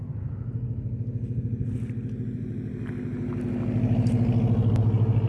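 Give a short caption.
A motor vehicle engine running at a steady pitch, a low hum with a fast pulse.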